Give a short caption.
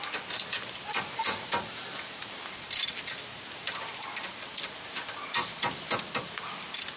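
Metal hand tools and brake parts clinking: a run of irregular sharp clicks and taps.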